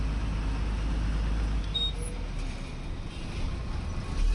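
Road traffic noise: vehicle engines running with a steady low rumble, and a brief low thump near the end.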